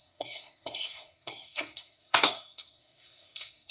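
Spatula scraping fried chopped vegetables out of a frying pan into a bowl: a run of short, separate scrapes, the loudest about two and a half seconds in.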